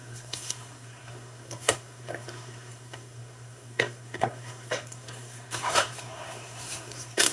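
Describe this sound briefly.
Clicks and light knocks of plastic cutting plates and a thin metal die being handled and stacked on the platform of a small die-cutting machine.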